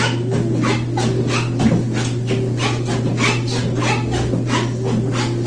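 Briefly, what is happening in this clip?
Treadmill running with someone walking on the belt.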